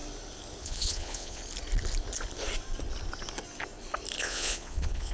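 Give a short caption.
Biting into and chewing crispy McDonald's fried chicken: the battered skin crackles and crunches in many sharp snaps, with wet chewing in between.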